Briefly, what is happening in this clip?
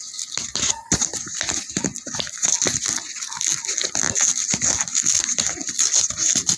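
Paper envelope being torn open by hand, with irregular ripping and crinkling of paper as it is worked open with some struggle.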